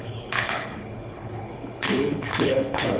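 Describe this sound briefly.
18-position torque clutch collar of a 12 V cordless drill/driver being turned by hand, clicking from one setting to the next: about seven sharp clicks, unevenly spaced.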